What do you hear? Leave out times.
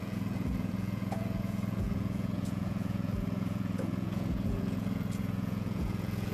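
Small engine of a tracked mini dumper running steadily as the machine is driven across gravel.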